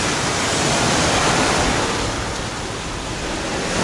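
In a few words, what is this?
ocean surf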